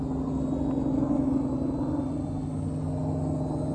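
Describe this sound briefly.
Electric motor and propeller of a Flyzone ultra-micro Fokker D.VII RC biplane droning steadily in flight, with a low rumble underneath.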